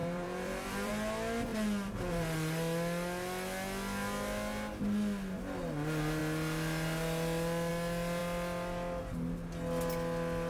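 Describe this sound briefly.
Spec Miata race car's four-cylinder engine heard from inside the cockpit, revving up through the gears with its pitch dropping at each shift and lift, over a steady hiss of tyres on the wet track.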